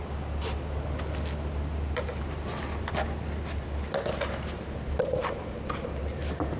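A rubber handball being slapped by hand and bouncing off the pavement and brick wall in a game of Chinese handball. Two sharp smacks about a second apart come a little past the middle, each with a short ring, with fainter taps around them over a steady low rumble.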